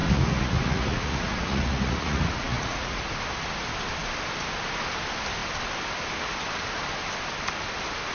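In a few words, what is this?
rain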